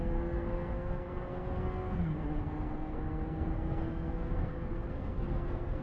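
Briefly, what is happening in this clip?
Motorcycle engine accelerating through the gears.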